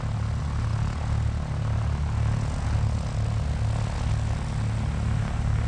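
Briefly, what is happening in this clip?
Sonex homebuilt light aircraft's piston engine and propeller running steadily at low taxi power as it taxis past.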